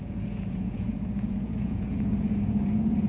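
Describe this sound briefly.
Engine and tyre noise of a road vehicle driving along, heard from on board.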